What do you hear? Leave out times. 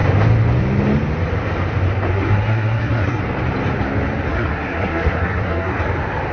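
Norfolk Southern manifest freight train's tank cars and covered hoppers rolling past, a steady rumble with repeated wheel squeals and clanks.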